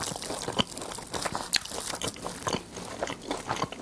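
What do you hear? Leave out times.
Crisp fried churros with filling being bitten and chewed.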